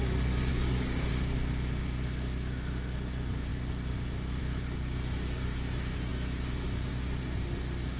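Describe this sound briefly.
Portable gasoline generator running steadily at a constant pitch.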